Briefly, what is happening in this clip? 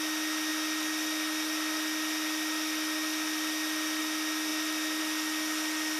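Homemade bee vacuum running steadily: a constant motor drone with a thin high whine as it sucks honey bees off the comb.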